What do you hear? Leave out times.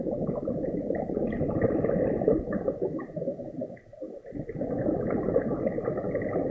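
Muffled underwater rumbling and bubbling of water around a submerged camera.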